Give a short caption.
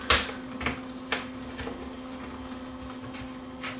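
Screwdriver and the plastic VCR cabinet being handled on a workbench.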